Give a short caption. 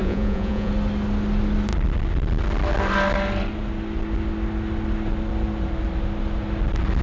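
Ferrari V8 engine heard from inside the cabin at highway speed.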